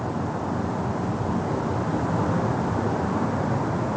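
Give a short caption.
A low, even rushing noise with no distinct tones.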